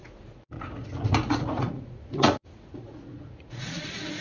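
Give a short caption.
Plastic LEGO parts knocking and clicking as they are handled.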